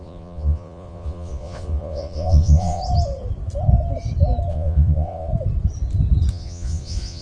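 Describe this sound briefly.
Birds calling.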